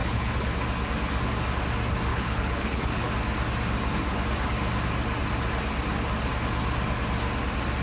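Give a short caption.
Heavy truck engine running steadily at close range, a low unbroken drone with no change in pitch.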